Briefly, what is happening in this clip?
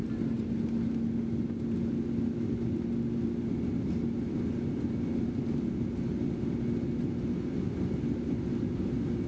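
Cabin noise of a Boeing 767-300 on its takeoff roll: the jet engines running at takeoff power, heard from inside as a steady low rumble with two steady hums.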